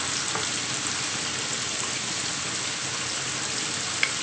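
Chopped onion, garlic and chorizo frying gently in oil in a terracotta casserole: a low, steady sizzle.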